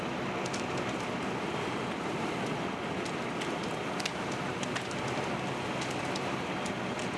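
Heavily involved building fire burning through a motel's second floor and roof: a steady rushing noise with scattered sharp crackles and pops.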